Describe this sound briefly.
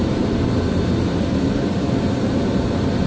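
T-Rex rotary carpet extraction machine running steadily: its spinning head scrubs the carpet while hot water is sprayed down and sucked back up through the vacuum line, giving an even, unbroken roar.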